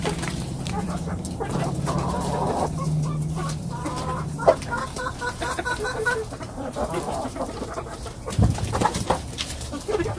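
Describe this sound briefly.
Hens clucking in low, drawn-out murmurs as they peck at Swiss chard.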